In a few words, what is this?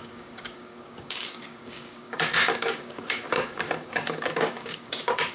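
screws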